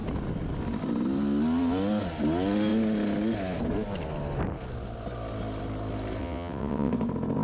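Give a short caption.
Yamaha YZ250X two-stroke dirt bike engine being ridden, the revs rising and falling in several pulls.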